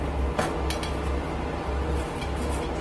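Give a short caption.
A few faint clicks and light metal taps as a scrap pot-light housing is handled and pulled apart, over a steady low hum.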